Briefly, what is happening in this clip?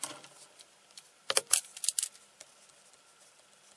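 Pens and paper being handled.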